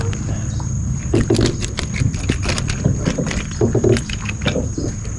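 Irregular clicks and light knocks of a fishing rod and reel being handled close to the microphone, over a low rumble.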